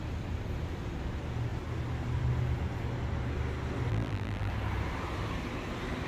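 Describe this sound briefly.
Road traffic on a busy multi-lane city street.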